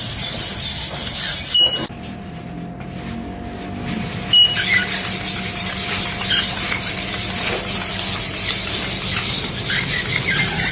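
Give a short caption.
Hobby servo motors of an Arduino quadruped spider robot whirring in short bursts as it steps, its legs clicking and tapping on a tile floor.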